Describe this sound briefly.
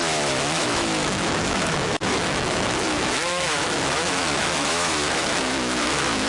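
A Honda motocross bike's engine heard from on board, revving hard and rising and falling in pitch as the rider races through the gears.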